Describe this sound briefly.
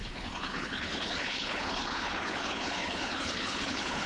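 An LNER A4 class three-cylinder steam locomotive hauling a train at speed: the rush of its exhaust with clickety-clack from the wheels on the rails.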